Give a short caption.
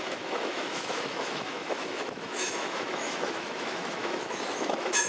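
Passenger train running along the line, heard from on board: a steady rail rumble with wheels clattering over joints and pointwork, and a few brief high-pitched bursts scattered through.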